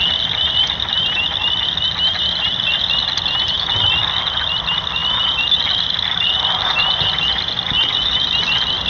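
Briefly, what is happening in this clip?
A dense night chorus of frogs: many short, high-pitched rising calls overlap without a break at a steady level.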